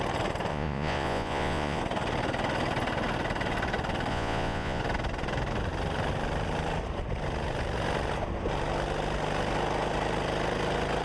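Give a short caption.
Racing kart engine running hard on track, its pitch climbing along the straights and dropping sharply when the throttle comes off for corners.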